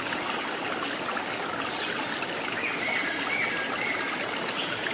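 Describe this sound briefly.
Steady trickle of a flowing stream.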